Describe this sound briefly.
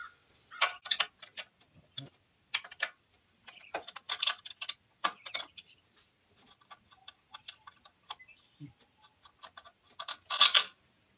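Socket ratchet clicking in quick runs of small ticks as a 9/16 A/C compressor mounting bolt is worked loose, with a few louder knocks between the runs.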